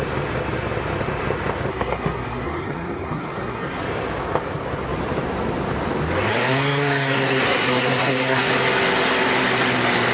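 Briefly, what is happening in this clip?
Aerobatic monoplane's piston engine and propeller heard from inside the cockpit, with heavy wind rush.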